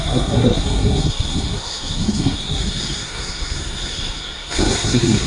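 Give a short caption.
Alpha Dragon nitro engine of an RC buggy running in on a rich mixture, its pitch rising and falling as the throttle is gently opened and eased off.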